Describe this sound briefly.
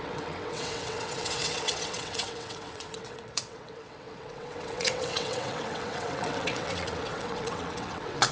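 Egg frying and sizzling in vegetable oil in a nonstick pan while a spatula stirs and scrapes it, with frequent sharp taps of the spatula on the pan and a steady hum underneath.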